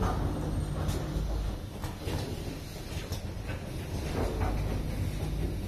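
Automatic rapid test kit assembly machine running: a steady low hum with sharp clacks and short hisses about once a second as its mechanisms cycle.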